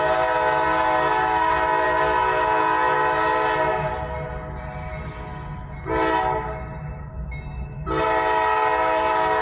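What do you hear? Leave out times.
Diesel freight locomotive's air horn sounding a long blast, a short one and another long blast as the train approaches. After the horn stops, the locomotive's engine and rolling wheels rumble louder as it draws near, with a quick regular ticking over it.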